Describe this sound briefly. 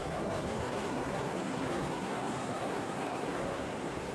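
Sea surf breaking and washing in over rocks: a steady rushing of water.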